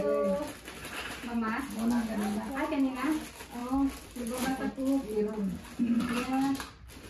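Young children's voices in short, high-pitched vocalising and babble, one sound after another, without clear words.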